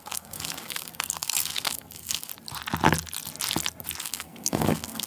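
Wooden spoon mixing curry and rice in a ceramic bowl, close-miked: a dense run of scrapes and clicks, loudest about three seconds in and again near the end.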